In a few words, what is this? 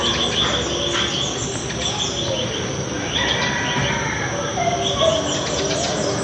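birds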